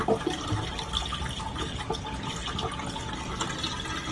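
Water poured from a bottle into an air conditioner's condensate drain line, running down the line freely: the line is draining well.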